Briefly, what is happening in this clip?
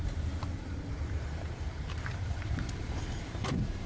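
Low steady hum with camera handling noise.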